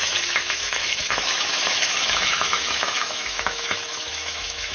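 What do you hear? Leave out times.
Marinated snapper steaks sizzling and spitting in hot oil in a stainless steel pot.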